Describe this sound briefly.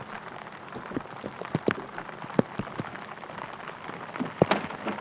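Rain falling steadily, with scattered individual drops and drips ticking on nearby surfaces.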